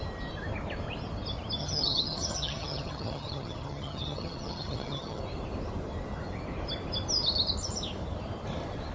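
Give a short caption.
A bird calling repeatedly.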